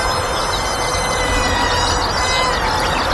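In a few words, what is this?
model airplane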